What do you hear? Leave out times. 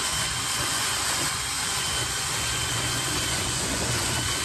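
Cordless drill running steadily, spinning a dryer-vent cleaning brush on flexible rods inside a lint-clogged dryer exhaust duct, with a constant high whine. The duct is packed with lint and gives zero airflow.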